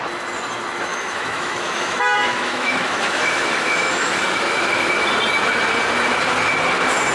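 City street traffic noise, with one short vehicle horn toot about two seconds in. A steady high whine joins the traffic shortly after, and the noise grows gradually louder.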